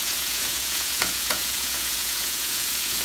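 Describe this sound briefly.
Sliced onion and strips of green and red bell pepper sizzling steadily in olive oil in a skillet as they are stirred with tongs.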